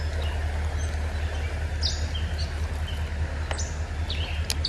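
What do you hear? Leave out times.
Small songbirds chirping repeatedly over faint creek water and a low steady hum.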